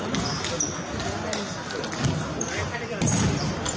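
Table tennis balls being struck by bats and bouncing on tables in quick, repeated clicks, with people talking in the hall behind.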